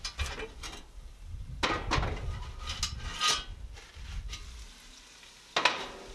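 Cast-iron camp oven being shifted and set back on the wood stove's hotplate: scraping and several sharp metal clanks, the sharpest near the end, with a light sizzle from the pot.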